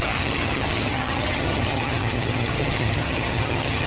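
Busy outdoor market ambience: a steady low rumble with indistinct voices in the background.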